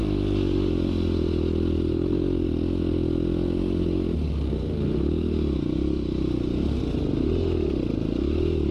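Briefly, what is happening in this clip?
Motorcycle engine running under way.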